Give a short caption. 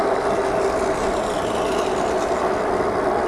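Super73 RX fat-tire e-bike riding at steady speed: a steady whine from its electric motor over road noise from the tires and wind on the microphone.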